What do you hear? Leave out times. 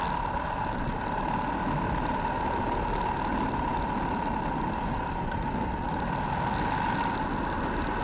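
Armstrong MT500 military motorcycle's single-cylinder four-stroke engine running steadily while riding along a road, heard from a camera on the bike. A steady high tone runs through it, over constant wind and road noise on the microphone.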